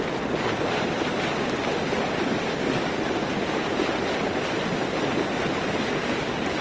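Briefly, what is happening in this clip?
Steady rushing of churning, splashing water, an even noise with no breaks.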